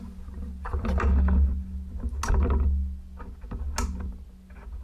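Incandescent light bulb flickering: a low electrical hum with sharp clicks and crackles about every second or so, the hum swelling with each burst.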